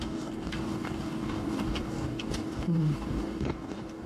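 Close-up eating sounds: chewing and lip-smacking with many small scattered clicks of fingers and food on plates, over a steady low hum. About three seconds in there is a brief low hum from a voice, then a single knock.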